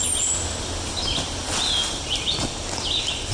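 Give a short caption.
Small birds chirping in the woods in short, repeated notes.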